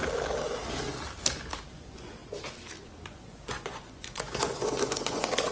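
Blue masking tape being peeled off the edges of a painted canvas: faint crackling and ripping, in two pulls, one near the start and another from about four seconds in.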